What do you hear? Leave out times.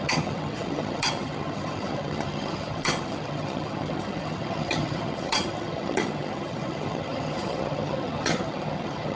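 A steel plate clicking and tapping irregularly as hands roll soft dough into ropes on it, with sharp knocks now and then, over a faint steady hum.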